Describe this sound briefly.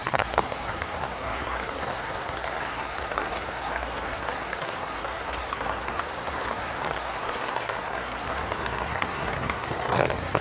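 Heavy rain falling steadily.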